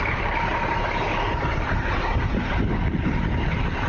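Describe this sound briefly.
Fire engine's diesel engine idling steadily, heard up close alongside the truck.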